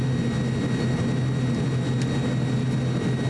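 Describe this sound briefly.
ATR 42-600's Pratt & Whitney Canada PW127 turboprop engine and propeller running steadily on the ground before takeoff, heard inside the cabin: a steady deep drone with a thin high whine over it.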